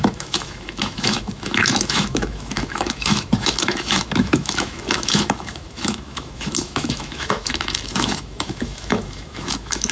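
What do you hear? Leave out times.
Slime pressed and squeezed by hand in a plastic tub.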